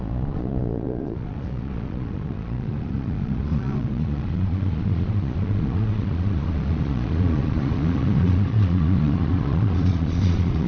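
Locomotive-hauled electric passenger train pulling into a station platform: a steady low rumble that grows louder as it comes in.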